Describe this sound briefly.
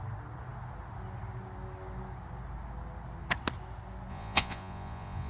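Insects droning steadily at a high pitch.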